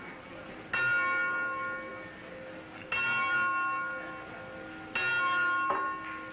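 A large bell struck slowly: three strokes about two seconds apart, each ringing on and fading, after one struck just before. Near the end a siren-like tone rises in pitch and then holds steady, sounding for the unlucky penalty number.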